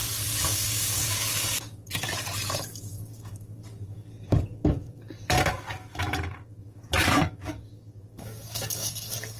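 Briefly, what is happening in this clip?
Spiced vegetables sizzling in a steel pot as they are stirred, the spoon now and then clicking against the pot.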